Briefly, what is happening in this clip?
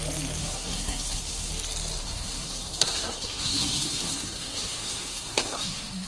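Beef skin and vegetables sizzling in a steel wok while a metal spatula stir-fries them, with a few sharp scrapes and knocks of the spatula against the pan.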